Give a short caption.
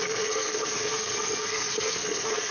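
Tap water running steadily into a sink with a steady whine in it while a face is washed.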